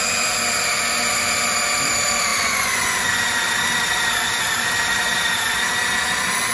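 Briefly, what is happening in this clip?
Cordless drill running under load, boring the old rubber bushing and steel sleeve out of an air shock's mounting eye.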